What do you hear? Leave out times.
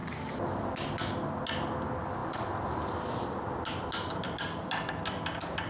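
Torque wrench set low, about 5 Nm, ratcheting with a string of sharp, irregularly spaced clicks as bolts and nuts are snugged down in a first light tightening pass.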